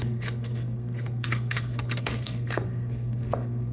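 A deck of round oracle cards being shuffled by hand: a run of quick, irregular clicks and flicks as the cards slide against each other. A steady low hum runs underneath.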